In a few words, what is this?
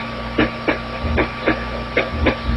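heartbeat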